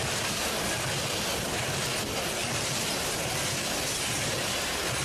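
Norfolk Southern freight train of tank cars rolling past close by. Its wheels make a loud, steady rumble on the rails, with repeated clacks.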